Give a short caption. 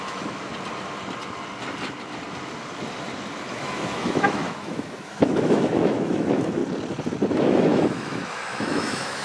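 Fendt 514 tractor running steadily under load as it pulls a McHale round baler, with a high whine over the engine note.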